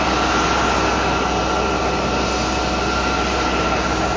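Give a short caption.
Boeing 777-200 jet airliner giving a steady turbine whine, several high held tones over a broad rumble.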